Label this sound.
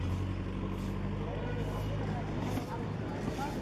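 vehicle engine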